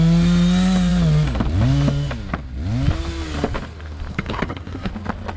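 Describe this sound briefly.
Large two-stroke chainsaw cutting through a thick tree trunk at full throttle.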